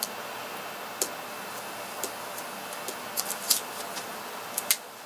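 Steady hiss of room noise, with a few light, sharp clicks scattered through it.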